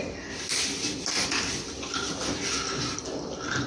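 Two light clicks about half a second apart, then faint room sound: tableware being handled during a meal.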